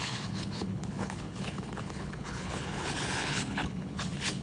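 Cardstock cards and paper sliding and rustling as they are handled, with a few light taps.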